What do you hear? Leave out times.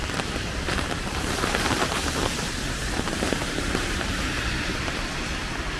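Rain pattering, a dense crackle of many small drops, swelling and easing at times, over a low rumble.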